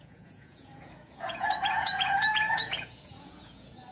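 A rooster crows once, for about a second and a half near the middle, with quick higher bird chirps over it. Before and after is only a low background.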